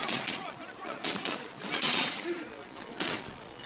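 Sharp smacks, about six of them, among men's shouted voices on a football practice field; the loudest comes about two seconds in.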